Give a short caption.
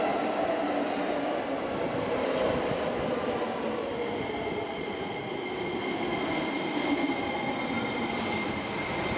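Electric commuter train arriving through a subway tunnel and running into an underground platform.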